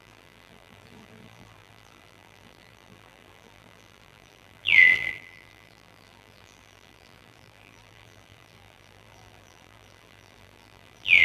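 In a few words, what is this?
outdoor ambience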